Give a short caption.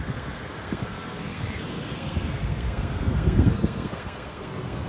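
Steady city road traffic, cars passing on a multi-lane street.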